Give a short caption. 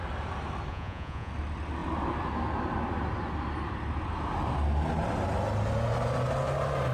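Road traffic: a motor vehicle passes over steady outdoor background noise.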